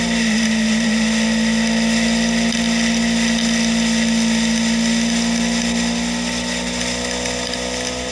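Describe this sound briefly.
2015 Yamaha YZF-R3's parallel-twin engine, heard from a camera mounted on the bike on track.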